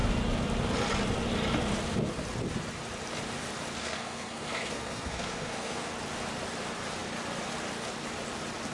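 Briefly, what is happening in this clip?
Water rushing and churning into a canal lock chamber through the opened paddles at the upper gates, a steady loud rush.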